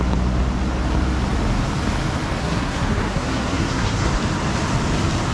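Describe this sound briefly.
Heavy rain pouring steadily, with wind gusts buffeting the microphone in a low, uneven rumble.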